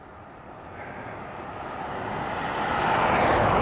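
A car driving along an asphalt road and passing close by, its tyre and engine noise rising steadily as it approaches, peaking about three and a half seconds in, then falling away.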